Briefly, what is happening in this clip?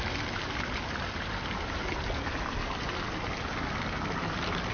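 Fountain jets splashing steadily into a stone basin pond, a continuous patter and trickle of falling water.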